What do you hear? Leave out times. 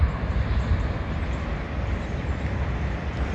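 Wind buffeting the microphone in a low, gusty rumble over a steady hiss of rain-laden outdoor air.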